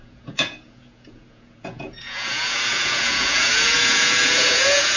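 Cordless drill with an eighth-inch bit widening a hole: a few clicks and knocks first, then from about two seconds in the drill runs steadily, its motor whine rising in pitch and then holding level.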